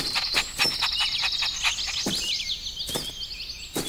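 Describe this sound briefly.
Birds chirping and twittering throughout.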